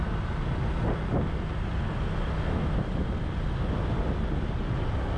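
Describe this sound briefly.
Steady low rumble of wind on the microphone and road noise from a moving bike, unbroken throughout.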